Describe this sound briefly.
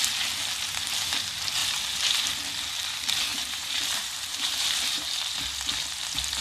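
Meatballs, diced bacon and zucchini sizzling in oil in a non-stick frying pan, with a utensil stirring and clicking against the pan now and then.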